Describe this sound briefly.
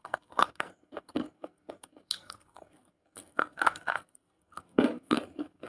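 A person chewing brittle pieces of grey stone.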